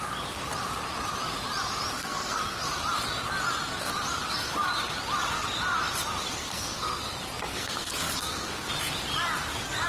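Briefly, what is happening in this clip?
Outdoor bird chorus: many birds calling and chattering without a break.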